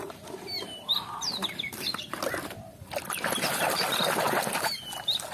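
Water splashing and sloshing in a plastic basin as a toy vehicle is swished and scrubbed by hand, loudest for a couple of seconds just past the middle. Birds chirp now and then.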